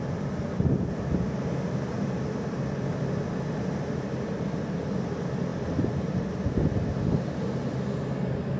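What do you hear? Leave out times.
Steady droning hum of a ship's machinery with a constant low tone, buffeted now and then by wind on the microphone.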